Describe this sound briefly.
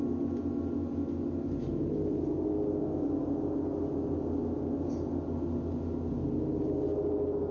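Large Paiste gongs played with a soft mallet, ringing in a continuous, steady wash of deep tones.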